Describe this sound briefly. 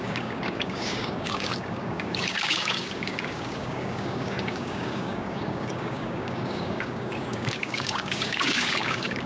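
Water sloshing around a wading angler as he sets a metal-legged fishing platform into the shallows, with a few brief louder splashes, over a steady low hum.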